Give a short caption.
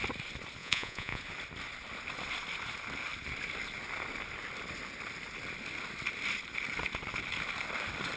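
A sled sliding down a snowy, slushy street, a steady scraping hiss of the sled over snow and ice.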